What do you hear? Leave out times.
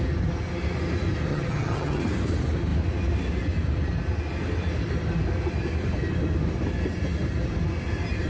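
Railroad tank cars of an oil train rolling steadily past close by: a continuous rumble of steel wheels on the rails, with some wheel squeal and occasional clicks over the rail joints.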